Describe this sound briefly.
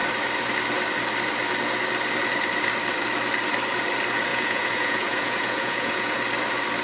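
Wood lathe running at a steady speed, a continuous hum with a whine on top, while sandpaper is held against the spinning snakewood pen barrel.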